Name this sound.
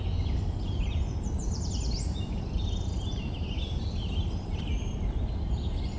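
bird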